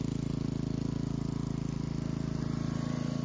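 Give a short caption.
Briggs & Stratton 5 hp horizontal-shaft engine running after repair.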